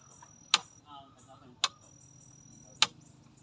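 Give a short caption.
Two three-way wall light switches clicking as they are pressed in turn.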